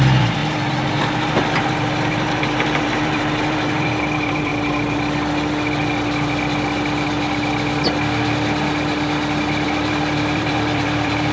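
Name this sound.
off-road vehicle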